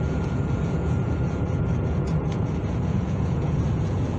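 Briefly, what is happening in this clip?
Steady rumble of a moving passenger train heard from inside the carriage.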